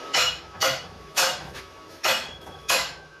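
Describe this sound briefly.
Hammer striking a metal piece mounted on a bench drill press.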